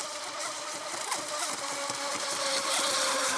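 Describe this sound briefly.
Motor of a radio-controlled catamaran boat whining steadily at speed over the hiss of water.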